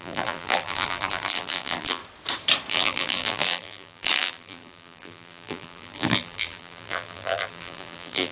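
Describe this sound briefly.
Metal tools and parts clinking and knocking.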